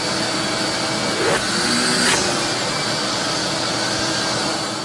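Household vacuum cleaner running steadily, a constant rushing noise with a high whine.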